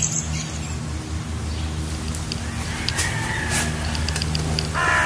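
Forest ambience: birds give a few short chirps and whistled calls, the clearest about five seconds in and near the end, over a steady low hum.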